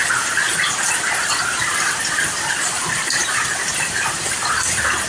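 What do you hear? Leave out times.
Steady rain falling, a dense even hiss speckled with many small drop ticks.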